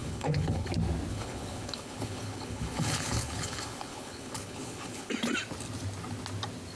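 Hunting gear being handled and packed up: scattered knocks and clicks with a brief rustle of clothing or straps around three seconds in, and a pair of thumps near six seconds.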